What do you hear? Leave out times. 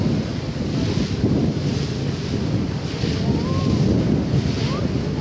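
Water rushing and splashing in a passenger ferry's wake.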